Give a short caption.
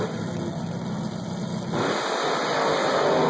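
Supercharged front-engine dragster idling on the starting line with a 1950s car alongside.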